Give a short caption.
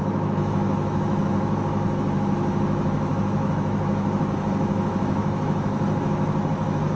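Cessna 172S's four-cylinder Lycoming engine and propeller droning steadily, heard from inside the cockpit on final approach.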